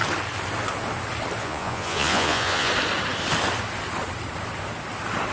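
Small waves washing against a rocky shore, with wind buffeting the microphone; the rush of water and wind swells and eases every second or two.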